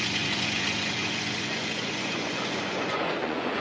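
Freight wagons rolling slowly on the rails as a small road-rail shunting tractor moves them, a steady running noise with a low engine hum underneath.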